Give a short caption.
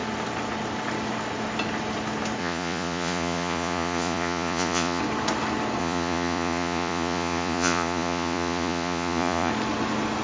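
Kitchen dishes and utensils clinking: scattered light knocks of tongs and plates over a steady hiss.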